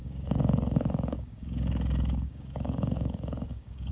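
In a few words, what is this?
cat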